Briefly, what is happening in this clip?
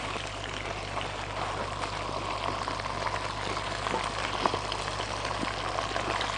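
Ribeye steak sizzling in butter and oil in a frying pan: a steady hiss dotted with small pops of spattering fat. The steak is nearly cooked.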